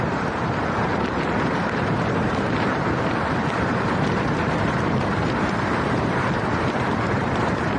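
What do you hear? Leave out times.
Steady rush of wind on a car-roof-mounted microphone, mixed with the car's road and traffic noise while driving through a highway tunnel.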